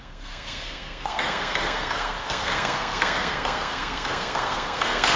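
Table tennis rally: the celluloid ball clicking off the paddles and the table, roughly two hits a second, starting about half a second in. A background hiss grows louder about a second in.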